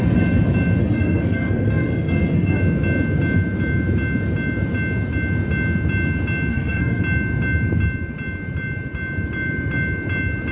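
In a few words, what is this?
freight train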